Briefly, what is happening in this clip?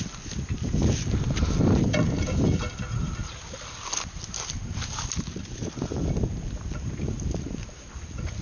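Wind rumbling on an outdoor camera microphone, swelling and fading in gusts, with a few brief sharp knocks.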